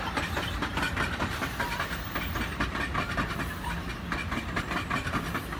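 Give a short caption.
A passing train's wheels clacking rapidly over rail joints above a heavy rumble.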